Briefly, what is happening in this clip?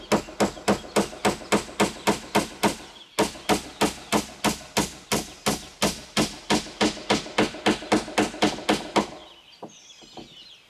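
Hammer striking nails down through corrugated roofing sheets into a bamboo frame.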